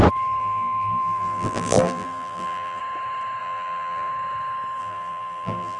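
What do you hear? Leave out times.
NOAA Weather Radio warning alarm tone, a single steady 1050 Hz tone, from a Midland weather alert radio's speaker, signalling that a warning is about to be broadcast.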